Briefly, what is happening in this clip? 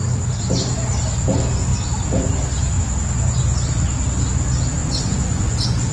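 Natural outdoor ambience.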